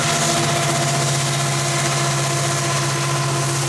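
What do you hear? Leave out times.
KAI CC 205 diesel-electric locomotives hauling a loaded coal train, with their engines running and a steady whine over the drone as the train passes.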